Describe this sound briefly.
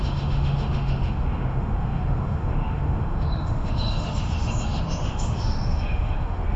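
Birds chirping and trilling again and again in short, rapid phrases, over a steady low rumble of wind and riding noise from a moving bike.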